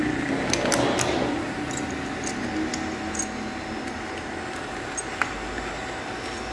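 Leather tool roll on a motorcycle fork being unbuckled by hand: metal buckle clinks and leather strap rustling, with a cluster of sharp clicks about half a second in and another single click near the end. A faint steady hum runs underneath.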